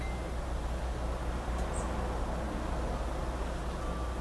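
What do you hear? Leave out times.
A few brief, scattered high ringing notes, each a single steady pitch, over a steady low hum and background hiss.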